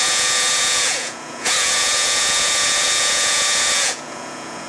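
Stanley hydraulic chainsaw running at full throttle with a steady, unwavering pitch. It drops off briefly about a second in and comes straight back, then falls to a quieter steady running sound just after four seconds.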